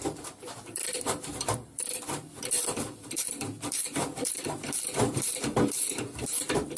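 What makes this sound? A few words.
ratchet wrench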